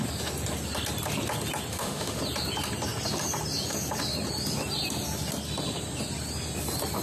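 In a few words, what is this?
bird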